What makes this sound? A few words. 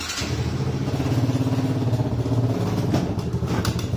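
ATV engine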